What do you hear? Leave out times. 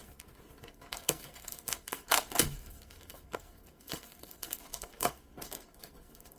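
Plastic card holders and a black foil pack wrapper crinkling as they are handled.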